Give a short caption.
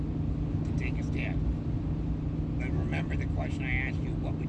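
Steady low drone of a car's engine and tyres, heard from inside the cabin while driving along a paved road.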